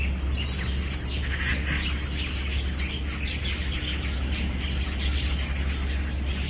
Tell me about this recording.
Birdsong, Traffic Sound, under the Bridge, Train traveling through, Very hot weather, Zoom H2n MS+ XY